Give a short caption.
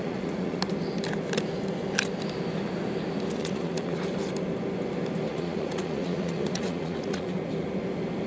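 Cabin noise of an Airbus A319 taxiing.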